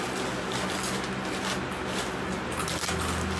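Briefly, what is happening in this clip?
Snack bags of Xtra Hot Cheetos crinkling in short rustles as hands reach into them, a few times, over a steady low hum.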